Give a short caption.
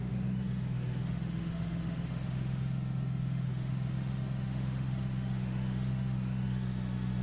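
Ford Shelby GT500's supercharged V8 idling steadily through its exhaust.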